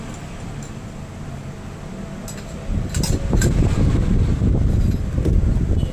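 A few light metal clicks, then from about three seconds in a loud, irregular low rubbing and scraping as a rag on a long metal rod is worked back and forth inside a scooter's front fork tube to clean it.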